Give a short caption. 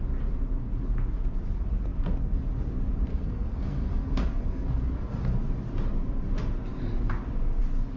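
Steady low rumble of the ferry's engines heard inside the ship.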